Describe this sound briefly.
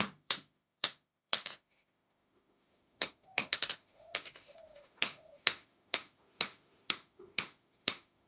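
Hand hammer striking a steel cleaver blade on a steel block anvil, each blow a sharp metallic clink with a high ring.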